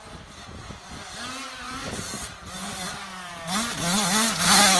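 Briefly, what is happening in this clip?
Small dirt bike engine revving up and dropping back over and over as it is ridden along a woodland trail.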